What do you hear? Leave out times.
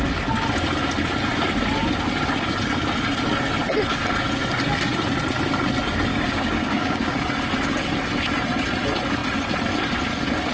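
Steady trickling water noise.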